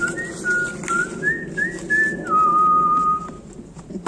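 A person whistling a short tune: about eight quick notes that hop up and down, then one long held lower note near the end.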